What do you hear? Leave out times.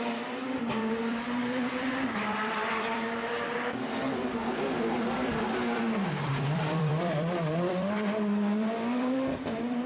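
Rally car engine at full stage pace, its revs climbing and falling again and again through the gears, with two deep drops in revs as it slows for corners.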